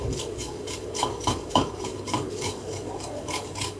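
Small hand grater scraping a lump of solid stone musk: short, faint rasping strokes, about two or three a second, at an uneven pace.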